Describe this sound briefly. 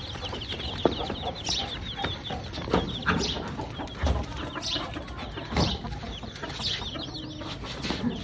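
Farmyard ambience: chickens clucking.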